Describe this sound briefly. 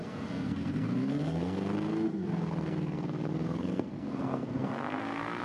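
ATV engines at a mud bog, an Argo 8x8 amphibious ATV and quad ATVs, revving up and dropping back again and again as they drive through mud and muddy water.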